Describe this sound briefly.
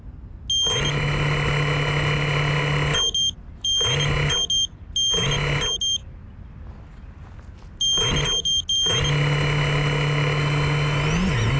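Small FPV quadcopter resting on the ground.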